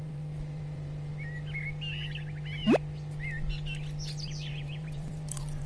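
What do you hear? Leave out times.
Small birds chirping and trilling over a steady low hum.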